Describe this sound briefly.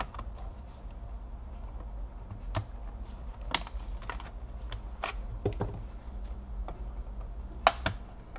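Acer Aspire 5253 laptop keyboard being pried out with a thin metal blade: irregular sharp plastic clicks and snaps as the blade works under the keyboard and its plastic retaining clips pop free.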